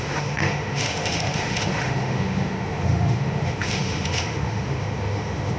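Hands patting and pressing a slab of chilled laminated pastry dough on a silicone baking mat, making soft handling noises. There is a sharper tap about half a second in and a few light taps near the end, over a low steady hum.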